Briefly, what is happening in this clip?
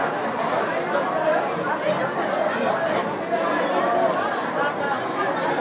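Crowd chatter in a busy covered market: many people talking at once in a steady, unbroken babble of overlapping voices.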